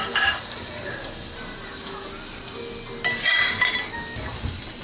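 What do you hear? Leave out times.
Ceramic bowl and kitchen utensils clinking and knocking as noodles and jajang sauce are served into the bowl.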